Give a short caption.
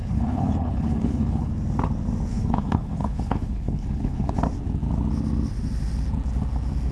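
Harley-Davidson bagger's V-twin engine running under way, heard from on the bike.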